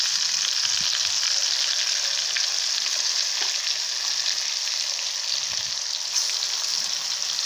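Pieces of murrel fish frying in a pan of hot oil: a steady sizzle with scattered small crackles.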